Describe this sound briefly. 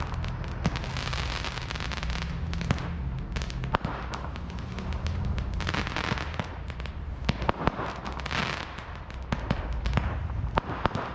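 Fireworks going off in a dense, continuous string of sharp bangs and crackling pops, with no let-up.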